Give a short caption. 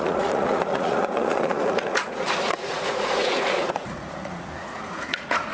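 Skateboard wheels rolling loudly over smooth pavement, with sharp clacks of the board snapping and landing through tricks.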